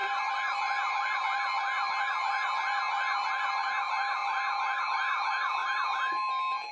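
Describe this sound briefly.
A row of weather radios sounding their alert alarms together for a severe thunderstorm warning.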